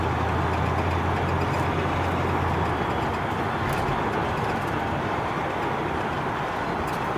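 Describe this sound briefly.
1979 Pontiac Trans Am's V8 engine and road noise heard from inside the cabin while driving at a steady cruise. The low engine note shifts a few times.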